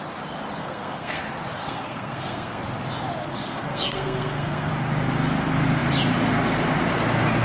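Small birds give brief, high, scattered chirps over steady outdoor background noise, with a sharp tick about four seconds in. From about halfway a low motor hum comes in and grows louder.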